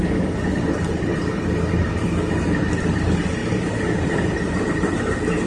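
Steady low background hum with a faint, thin high whine running over it; no coin scratching is heard.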